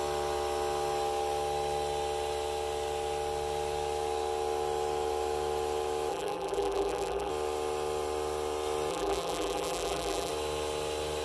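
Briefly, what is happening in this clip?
Ryobi 18V ONE+ cordless air compressor running steadily, a droning motor and pump hum with an airy hiss, as it fills a truck tyre through its hose and clip-on air chuck.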